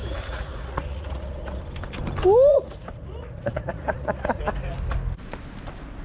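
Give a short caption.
Footsteps crunching on a gravel car park while walking.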